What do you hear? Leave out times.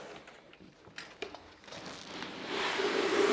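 A cardboard box being opened and a thick, heavy rubber mud flap pulled out of it onto a table: cardboard rustling and scraping.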